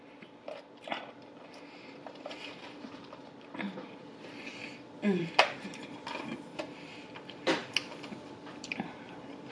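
Close-miked eating sounds of a person chewing sushi: wet chewing and mouth noises with a few sharp clicks, the loudest a little past halfway and near the end. A short hummed "mm" falls in pitch about halfway through.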